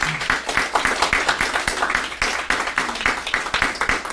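A small group of people clapping, the claps sharp and separate at about four a second.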